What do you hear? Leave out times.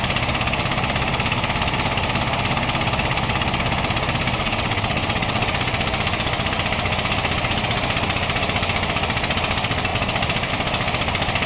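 Engine-driven rice thresher running steadily under load, its engine and threshing drum making a loud, continuous rattling din as rice stalks are fed in.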